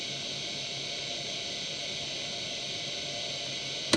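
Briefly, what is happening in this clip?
Seagate ST9145AG 2.5-inch IDE hard drive idling, its spindle running steadily at 3449 rpm with a constant hum and hiss.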